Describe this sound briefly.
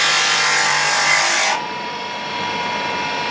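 Electric motor with a thin cutting disc grinding into a block of pink rock salt, a loud, steady, gritty hiss.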